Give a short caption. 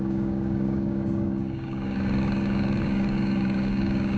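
An engine running at a steady speed. Its note holds steady.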